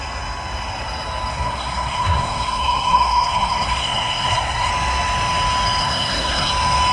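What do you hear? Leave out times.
H0-scale model electric train running along the track.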